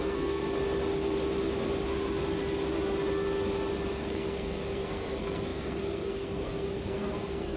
Epicentr, Zaporiz'ke Hwy, . Dnipro, Ukraine - Epicentr [Dnipro]
27 May 2017, 10:00